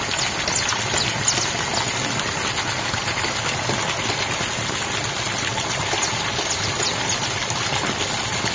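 Steady sound of running water, a continuous pouring and trickling.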